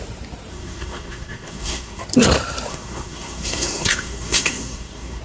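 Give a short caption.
A few faint crunches and rustles of dry leaves as a dog noses and steps about in them.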